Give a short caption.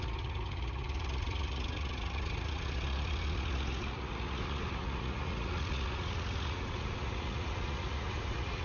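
Diesel tractor engines running hard under load in a steady low drone, the engine note shifting a few times as they work.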